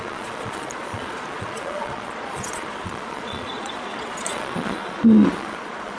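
Low room background with faint small clicks and rustles at a table where burgers are being eaten, then a short vocal sound from a man a little after five seconds in.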